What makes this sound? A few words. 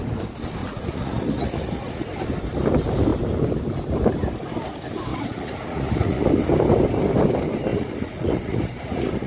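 pickup truck engine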